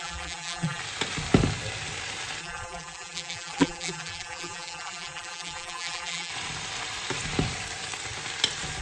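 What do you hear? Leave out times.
Cabbage, snow peas, carrots and chicken sizzling in a frying pan while being stirred and tossed with a wooden spatula.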